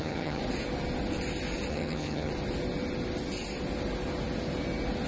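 Engine of a loaded yard vehicle running steadily as it drives, an even noise with a constant hum in it.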